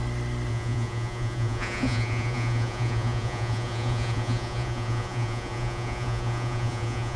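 Hot-air rework station's blower running with a steady hum while the freed flash chip is lifted off the board with tweezers, and a short scrape and click about two seconds in.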